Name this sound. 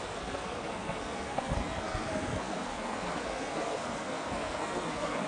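stream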